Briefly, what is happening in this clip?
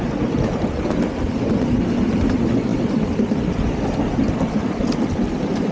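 Ride-on miniature railway train running along the track.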